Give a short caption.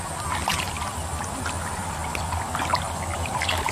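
Hands groping through shallow muddy water: scattered small splashes, sloshing and squelching of wet mud.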